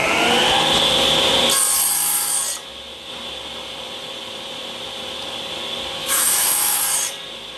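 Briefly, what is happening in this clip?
Shopsmith run as a table saw.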